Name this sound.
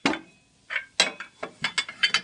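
miter saw fence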